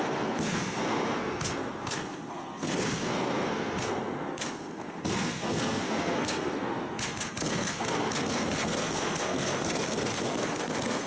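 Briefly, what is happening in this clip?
Aerial fireworks firing in quick succession.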